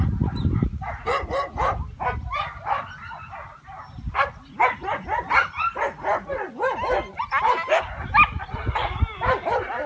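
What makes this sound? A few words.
dog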